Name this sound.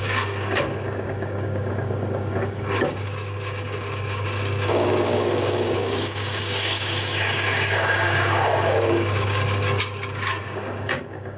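lathe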